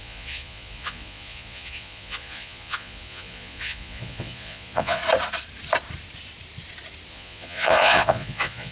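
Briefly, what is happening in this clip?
Mostly very quiet, with faint rustles and soft ticks of lettuce leaves being handled and laid on a plate.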